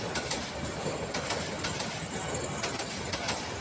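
Bangladesh Railway intercity passenger coaches running past close by, a steady rumble of wheels on rail with repeated sharp clicks as the wheels cross the rail joints.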